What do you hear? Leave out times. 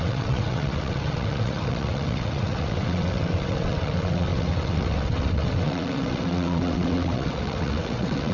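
Car engine idling steadily, starting abruptly after a moment of silence.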